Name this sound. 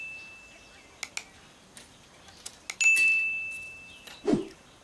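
ding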